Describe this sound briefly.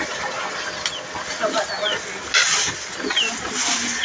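Cattle eating cut grass at a concrete feed trough: irregular crunching, tearing and rustling.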